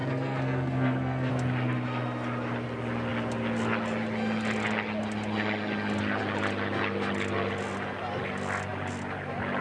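Low steady drone of an aircraft engine, its pitch falling slowly throughout, heard over voices and faint clicks.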